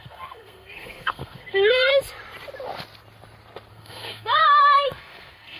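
A child's two high-pitched wordless shouts: a short rising one about one and a half seconds in, then a longer, louder one about four and a half seconds in.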